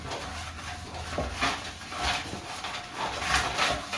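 Paper slips rustling as a hand rummages in a draw box, in several short scratchy bursts.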